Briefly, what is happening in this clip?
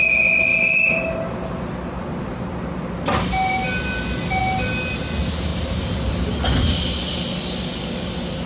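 Commuter train door-closing sequence heard from inside the car.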